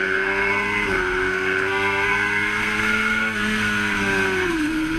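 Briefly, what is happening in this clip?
Inline-four 600RR sport bike engine running at high revs on track. Its pitch climbs under acceleration and sags as the throttle closes, with a few sudden steps at gear changes. Wind rushes over the microphone.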